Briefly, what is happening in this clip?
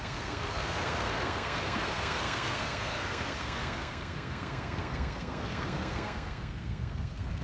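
Small waves washing in over a flat sandy beach at low tide.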